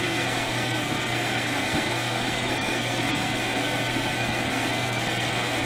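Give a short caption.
Steady background hiss with a constant low electrical hum: room tone.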